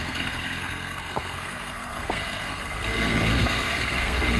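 Suzuki Bandit 600's inline-four engine running at idle on freshly rebuilt carburettors that are not yet balanced. The engine sound sags to its faintest around the middle and picks back up from about three seconds in, with a few light clicks.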